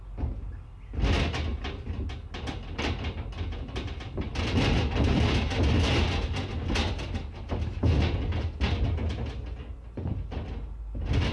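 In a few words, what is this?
metal sheet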